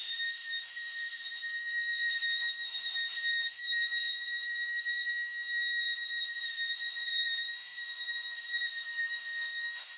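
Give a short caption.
Electric palm sander running with a steady high-pitched whine as it sands a wooden board.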